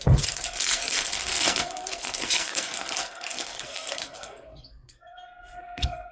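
A foil trading-card pack being torn open, its wrapper crinkling and crackling for about four seconds, then quieter handling of the cards with a few soft clicks.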